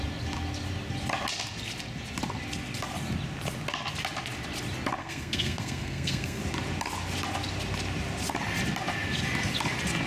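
Racquetball rally: the hollow rubber ball gives sharp smacks off the racquets and the concrete walls and floor, about a dozen at irregular intervals, starting about a second in. Under them is a steady low background hum.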